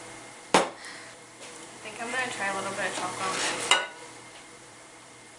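A sharp clink of dishes or cutlery about a second in. It is followed by a couple of seconds of voice with no clear words, which ends in another click, then quiet kitchen room tone.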